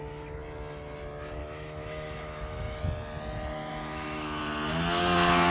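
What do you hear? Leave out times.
Magnum .90 four-stroke glow engine of a Great Planes Little Toni RC plane in flight, droning steadily at a distance.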